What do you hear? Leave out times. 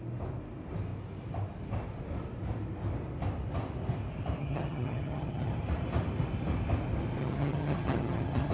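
London Underground 1995 Stock tube train pulling out of the platform and gathering speed past the listener.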